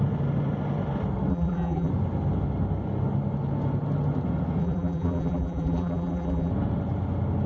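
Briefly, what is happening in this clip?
Engine and road noise heard from inside a moving vehicle in city traffic, a steady low hum.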